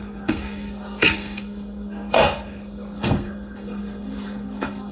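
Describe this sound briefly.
Wooden rolling pin rolling out pie dough on a wooden tabletop.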